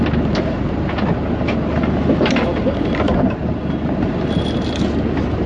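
Boat engine running steadily as a fishing net is hauled aboard, with irregular knocks and clatter from the net and gear, two louder knocks near the middle.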